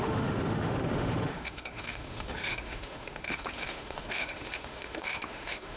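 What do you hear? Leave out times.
Dnepr sidecar motorcycle's flat-twin engine running as the bike rides along, in several cut-together stretches.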